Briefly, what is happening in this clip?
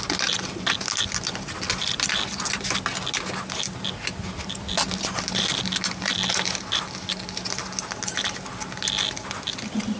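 Thick cardboard game parts being punched out of a die-cut punchboard sheet and handled: many irregular sharp snaps and clicks with rustling of card.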